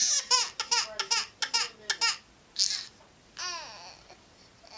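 Baby crying in a loud opening wail and a string of short broken sobs, then two longer drawn-out cries near the end: fussing to be picked up.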